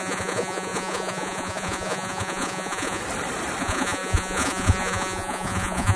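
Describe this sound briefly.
Small rocky creek rushing and splashing over stones and low cascades: a steady hiss of running water.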